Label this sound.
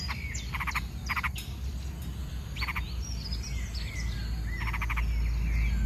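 frog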